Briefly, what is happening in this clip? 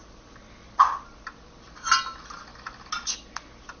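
A handful of light, irregular taps and clicks on a smartphone's touchscreen as someone types a search.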